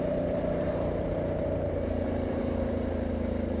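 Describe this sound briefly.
Honda CRF1100L Africa Twin's parallel-twin engine on the move, its note sinking slowly and getting quieter as the bike rolls off from high speed.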